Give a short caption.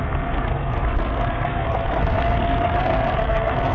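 Ferguson TEF 20's 2.1-litre four-cylinder diesel engine running steadily at close range while the tractor pulls a plough.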